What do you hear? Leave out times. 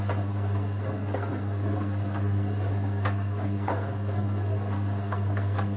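Whirlpool FL 5065 front-loading washing machine tumbling its drum during a rinse: a steady motor hum with water and laundry sloshing in the drum.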